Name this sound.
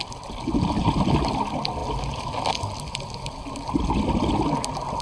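diver bubbles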